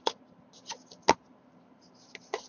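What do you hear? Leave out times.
Yarn strands being pulled out of and pressed into the slits of a cardboard braiding wheel: irregular short scratchy rustles of yarn against card, with scattered sharp clicks.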